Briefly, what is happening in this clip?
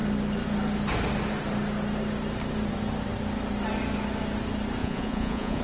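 Lotus Elise Supercharged's supercharged four-cylinder engine idling steadily, with no revs.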